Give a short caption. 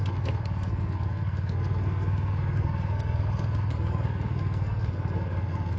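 Small utility vehicle's engine running steadily while it drives, with scattered light rattles and clicks.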